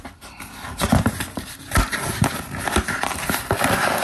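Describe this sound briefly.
A watch band's cardboard and paper packaging being handled and torn open: scattered taps and rustling.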